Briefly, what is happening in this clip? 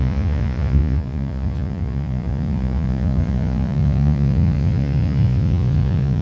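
Steady low machine hum from rooftop HVAC equipment running, even in level throughout.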